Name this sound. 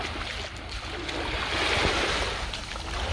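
waves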